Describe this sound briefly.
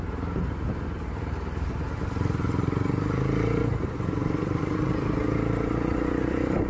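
Bajaj Pulsar NS200's single-cylinder engine running through a custom aftermarket exhaust while riding slowly, with a full, bassy note.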